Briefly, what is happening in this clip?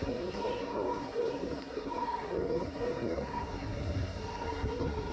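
Steady whine of a drone's propellers over the low rumble of a diesel-hydraulic locomotive hauling a freight train.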